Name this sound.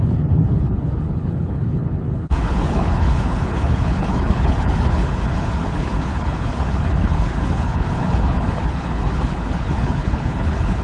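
wind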